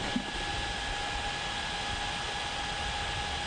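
Stationary stunt motorcycle running, a steady whirring hiss with a faint constant whine.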